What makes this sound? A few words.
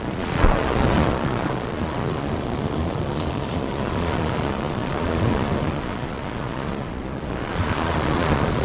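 ocean waves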